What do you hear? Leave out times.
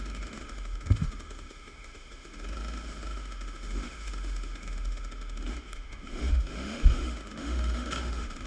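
Dirt bike engine running through the trail, its revs rising and falling, with a few single knocks from the bike.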